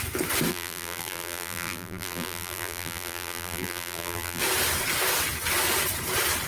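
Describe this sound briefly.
Folded paper slips rustling and crackling as hands stir them around in a plastic bowl for a prize draw.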